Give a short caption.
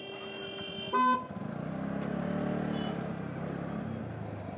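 Vehicle horns in traffic.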